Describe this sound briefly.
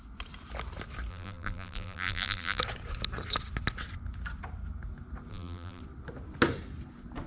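Handling noise from a handheld camera: scattered clicks, knocks and rubbing over a low steady rumble.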